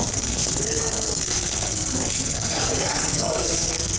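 A homemade scribble machine's small electric motor buzzing steadily, rattling its plastic-basket body and marker legs against paper as it vibrates along, drawing zigzag lines. Faint voices are heard underneath.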